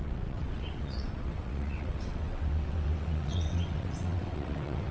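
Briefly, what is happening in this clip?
City street ambience: a steady low rumble of traffic, with a few short, high bird chirps scattered through.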